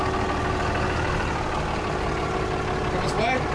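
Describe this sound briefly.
Off-road vehicle engines running at low speed, with indistinct voices; the engine note changes in steps as throttle varies.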